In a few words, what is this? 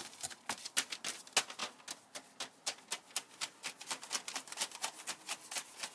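parrot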